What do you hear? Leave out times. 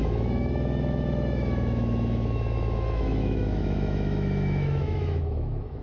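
Straight-piped Cummins diesel of a Kenworth C500 winch truck, revved up and held under load while the winch pulls the P tank along the bed.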